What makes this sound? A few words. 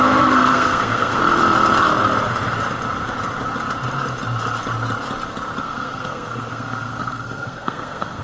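motorcycle engine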